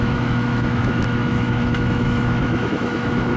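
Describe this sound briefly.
Steady machinery hum on an airport apron beside a parked Boeing 737-800: a constant high whine throughout.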